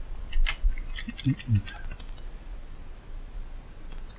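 Typing on a computer keyboard: a single keystroke about half a second in, a quick run of keystrokes over the next second or so, then a pause and a few more keystrokes near the end.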